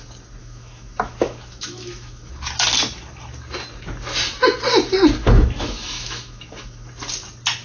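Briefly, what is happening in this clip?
Close-up crunching and chewing of nacho tortilla chips topped with cheese, chicken and shrimp, in scattered short crunchy bites.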